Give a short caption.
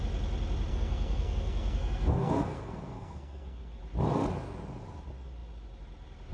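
2016 Mercedes-Benz E63S AMG's twin-turbo V8 idling with a deep rumble.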